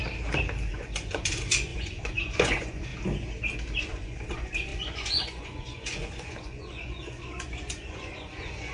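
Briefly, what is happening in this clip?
Turtles paddling and clambering in a shallow plastic tub of water: irregular small splashes and claw scrapes and knocks on the plastic, with a couple of louder knocks. Short bird chirps sound in the background.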